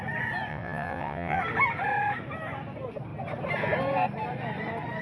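Roosters crowing and clucking, several at once and overlapping at different pitches: gamecocks such as Kelsos kept for sale.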